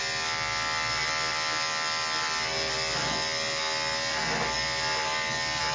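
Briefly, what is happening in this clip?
Corded electric grooming clippers buzzing steadily as they shave a dog's coat.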